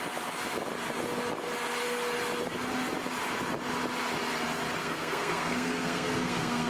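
Volvo EC480DL tracked excavator working as it digs into earth and lifts a full bucket of soil and rock: steady diesel engine noise with a faint hydraulic whine that steps up and down in pitch, and a deeper engine rumble that strengthens in the last couple of seconds.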